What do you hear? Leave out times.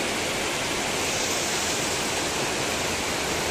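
Small rocky stream cascading over mossy boulders: a steady rush of running water.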